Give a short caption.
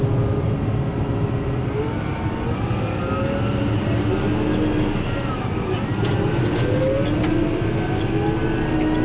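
Tractor engine running steadily, heard from inside the cab.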